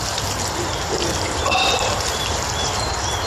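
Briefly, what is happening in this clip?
Egg omelette frying in a pan on a fire pit grill, a faint steady sizzle.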